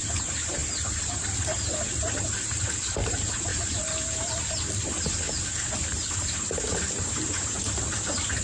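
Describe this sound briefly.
Chicks peeping, many short high chirps in quick succession, mixed with occasional knocks and clinks of pots being handled.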